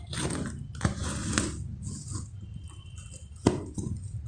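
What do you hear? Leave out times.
Clear plastic wrap and packing tape on a cardboard parcel being picked at and torn by hand: short, irregular crinkling and tearing bursts with a few sharp clicks.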